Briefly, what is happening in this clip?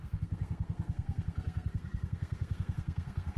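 Honda Monkey 125's single-cylinder four-stroke engine, fitted with an aftermarket silencer, idling with an even, rapid low pulse.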